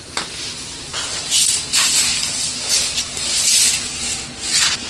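Husky puppy chewing and mouthing a raw chicken neck: irregular wet smacks and clicks, with a louder one near the end.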